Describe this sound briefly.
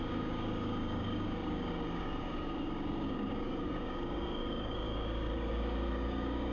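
A vehicle's engine running under way, its pitch rising and falling as engine speed changes.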